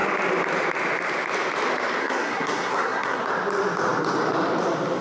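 A small group of people clapping, with voices mixed in; the claps grow sparser as the applause dies down.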